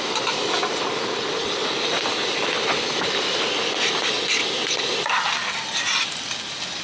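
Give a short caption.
Sliced meat sizzling in a small grill pan on a gas cartridge stove, with metal tongs clicking against the pan.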